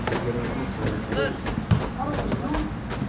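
Outdoor football-pitch ambience: scattered distant voices of players and onlookers, with many light knocks and clicks and a sharp thump about two seconds in.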